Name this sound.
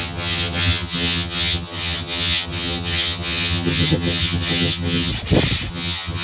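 deck brush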